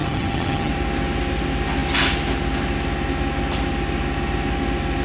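Steady background hum, with two light clicks of small metal parts being handled, about a second and a half apart midway through.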